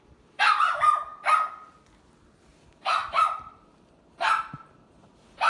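Pet dog barking repeatedly, about eight barks in short groups of one to three, the groups spaced a second or so apart.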